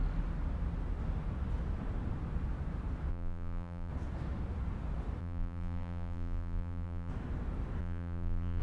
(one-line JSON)
{"title": "Seraing, Belgique - Wind playing", "date": "2017-03-18 16:40:00", "description": "In an abandoned coke plant, the wind is playing with a metal plate, which vibrates at every gust. This noise is only made by the wind.", "latitude": "50.61", "longitude": "5.53", "altitude": "65", "timezone": "Europe/Brussels"}